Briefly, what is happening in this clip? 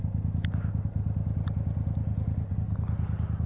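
Yamaha FZ-07 parallel-twin motorcycle engine idling steadily, with an even, fast pulse and no revving.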